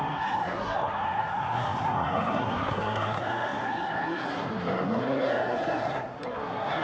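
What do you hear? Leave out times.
A Chevrolet Camaro and another car drifting on a track: engines revving up and down again and again under a continuous screech of sliding tyres.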